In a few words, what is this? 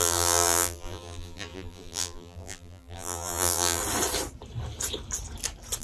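slurping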